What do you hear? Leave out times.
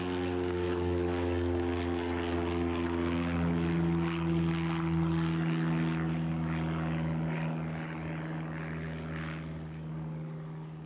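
Propeller aeroplane flying over.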